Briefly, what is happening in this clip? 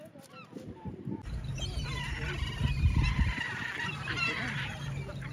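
A flock of gulls calling over water.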